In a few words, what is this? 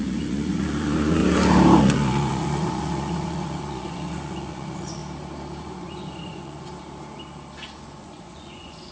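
vehicle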